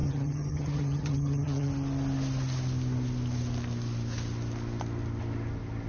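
A steady, low engine-like drone with several humming tones, one of which slides slowly downward partway through. A single sharp click is heard about four seconds in.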